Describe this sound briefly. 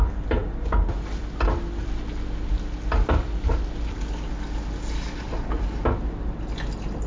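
Food sizzling in a hot black earthenware pot as seasoned diced ingredients are scraped in from a glass bowl with a spoon.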